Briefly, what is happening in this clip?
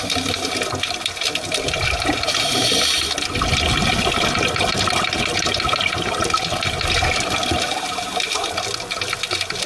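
Underwater sound around scuba divers: a dense, irregular crackle of clicks.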